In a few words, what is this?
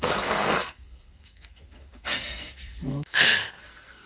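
kitten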